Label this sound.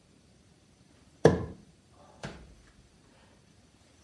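dart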